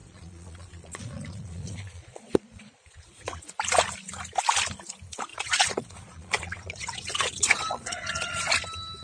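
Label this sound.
water splashing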